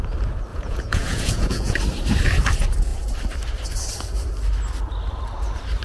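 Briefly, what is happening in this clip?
Footsteps of a person walking over grass and a dirt lane, over a steady low rumble.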